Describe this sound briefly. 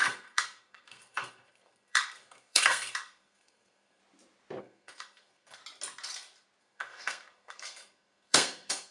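Hammer repeatedly striking an Olivetti Lettera 25 portable typewriter: sharp metallic clacks and rattles of its keys and typebars.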